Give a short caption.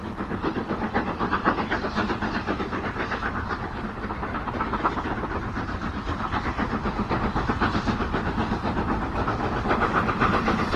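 USATC S160 2-8-0 steam locomotives working trains. First the train goes past with its coaches clattering over the rail joints to a steady rhythm of exhaust beats.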